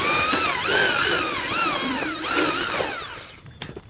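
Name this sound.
electric drill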